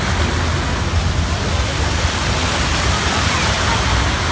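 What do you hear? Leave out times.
Steady rushing and splashing of many fountain water jets, with a low rumble underneath.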